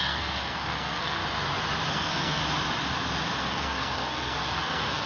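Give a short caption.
Steady hum of road traffic.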